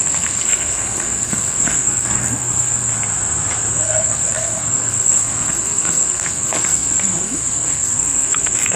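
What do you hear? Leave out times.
Steady, high-pitched insect chorus.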